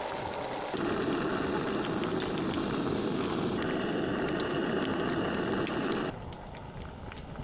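Portable gas camping stove burner running steadily under a pan of boiling potatoes, with a few light clicks of a fork against the enamel pan. The burner sound starts abruptly about half a second in and stops abruptly about six and a half seconds in, leaving a quieter background with faint crackles.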